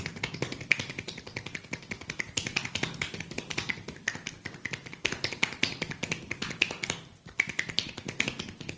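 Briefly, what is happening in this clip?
A masseur's hands tapping and slapping quickly on oiled skin, a dense run of crisp clicks.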